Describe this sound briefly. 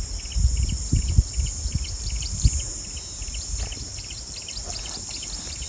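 Insects in grassland.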